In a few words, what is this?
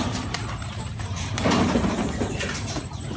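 pigeon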